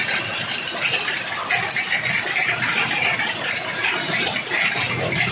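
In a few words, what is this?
hail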